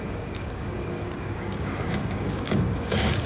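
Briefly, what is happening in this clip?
Scattered knocks and scrapes of a white plastic boiler flue elbow being worked loose and handled, over a faint steady hum.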